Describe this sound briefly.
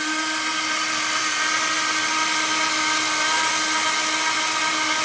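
Vitamix blender motor running at high speed, blending a thick cashew-and-bean cream.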